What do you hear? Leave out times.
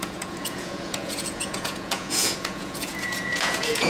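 Kitchen knife cutting through soft blocks of tofu in a disposable aluminium foil pan: scattered light clicks and taps of the blade against the foil.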